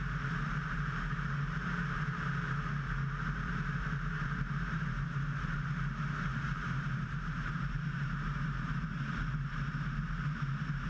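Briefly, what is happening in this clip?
A light aircraft's piston engine and propeller drone steadily in cruising flight, with a constant rush of wind over the outside of the airframe.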